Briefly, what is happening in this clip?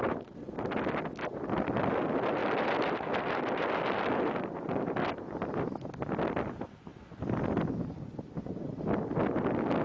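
Wind buffeting the microphone of a camera on a moving road bicycle.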